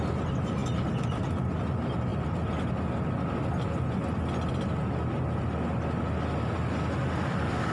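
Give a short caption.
A vehicle driving at a steady speed: a continuous engine and road-noise drone, with a thin steady whine above it.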